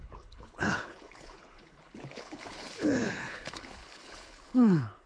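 A man's wordless cries while fighting a hooked shark on a rod: three sharp vocal sounds falling in pitch, about a second in, about three seconds in and near the end, the last the loudest. Water splashes faintly in between as the shark thrashes at the surface.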